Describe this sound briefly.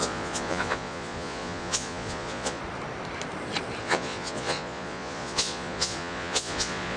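Scattered sharp clicks and taps from a knife, smoked eel pieces and a glass canning jar being handled on a wooden board.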